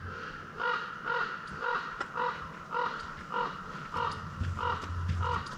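A crow-family bird cawing in a steady series of about nine harsh calls, a little over half a second apart.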